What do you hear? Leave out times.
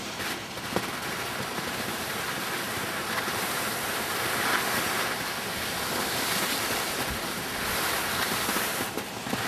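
Skis hissing and scraping over snow during a downhill run, with wind rushing over the microphone.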